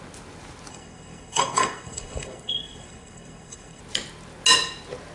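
Metal spoon stirring a moist chicken, broccoli and water-chestnut filling in a glass mixing bowl: soft squishing, with a few clinks against the glass, the loudest and ringing one near the end.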